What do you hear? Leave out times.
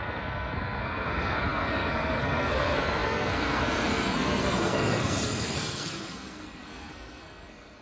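Four-engined Airbus A340 airliner on final approach.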